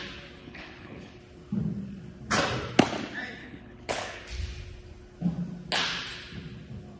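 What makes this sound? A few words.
catcher's mitt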